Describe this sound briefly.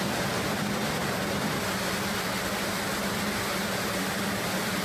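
Yarn-spinning machinery in a mill running steadily: the dense whirring hiss of many spinning spindles, with a steady low hum.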